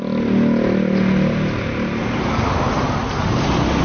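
A motor vehicle's engine running close by, loudest in the first second or two, then fading into a steady street hum.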